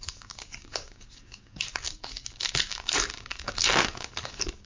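Baseball card pack wrapper torn open by hand and crinkled: a run of crackling rips, the longest and loudest tear about four seconds in.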